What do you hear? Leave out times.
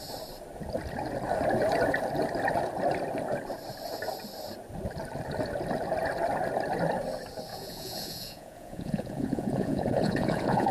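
Scuba diver breathing through a regulator underwater.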